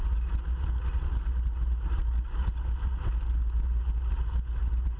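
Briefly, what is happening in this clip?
Steady low rumble of wind and road noise on a bicycle-mounted GoPro Hero 3 Black camera while riding, with car traffic going by.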